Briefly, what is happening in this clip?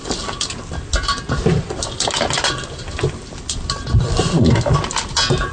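Hands kneading a crumbly mixture of chopped dried fruit and nuts in a large enamel basin, with irregular knocks, clinks and scrapes against the basin.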